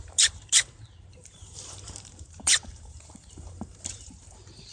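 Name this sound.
horse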